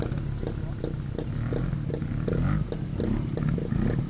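Trials motorcycle engine idling, with a low steady hum and sharp regular pops about four times a second.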